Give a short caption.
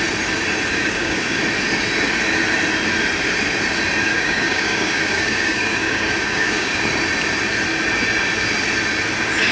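Freight cars of a BNSF coal train rolling steadily past on the rails, with a faint high squeal of wheels against the rail running through it.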